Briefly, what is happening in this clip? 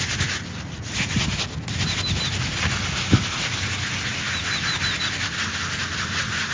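Stiff bristle brush scrubbing the wet face of an old stone headstone.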